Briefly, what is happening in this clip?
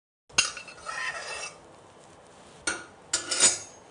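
A stainless-steel mesh strainer and metal spoon clinking and scraping against a steel pressure pan as cooked vegetables are drained.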